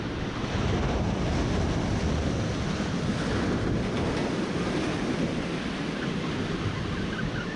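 Ocean waves breaking and washing over the rocks of a jetty in a steady rush, with wind buffeting the microphone.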